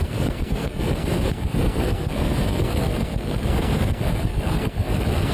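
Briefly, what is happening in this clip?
Steady wind rush buffeting the microphone of a camera on a moving motorcycle, with the running engine and road noise beneath it.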